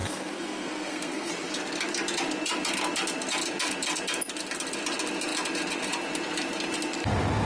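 Quick, irregular clicking with light metal scraping: a hand screwdriver turning out the screws of a welding machine's sheet-steel casing.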